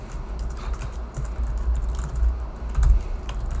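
Typing on a computer keyboard: an irregular run of light key clicks, over a steady low hum.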